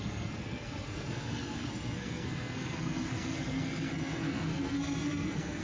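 Double-deck Sydney Trains electric train pulling out of the platform, a steady rumble of wheels and running gear with a motor hum. A faint whine rises slowly in the second half as it gathers speed.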